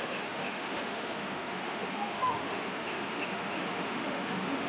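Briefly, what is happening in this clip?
Steady high-pitched insect drone in the forest, with a few short chirps now and then.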